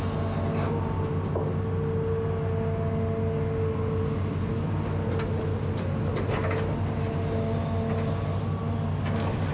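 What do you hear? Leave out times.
Hitachi ZX210 amphibious excavator's diesel engine running steadily, with a steady tone over its drone and scattered knocks.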